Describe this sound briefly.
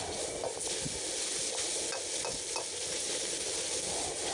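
Chicken strips sizzling and frying in a carbon steel wok while a metal Chinese ladle stirs them. The ladle scrapes and clanks against the wok in irregular sharp knocks, in a few quick runs.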